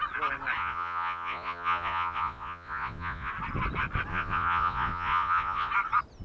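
Many geese honking together, a dense, continuous stream of calls that cuts off suddenly near the end.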